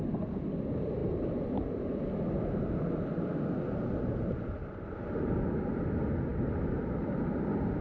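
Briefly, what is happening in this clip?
Whitewater rapids rushing loudly and steadily around a kayak, heard close up as it runs a steep boulder rapid.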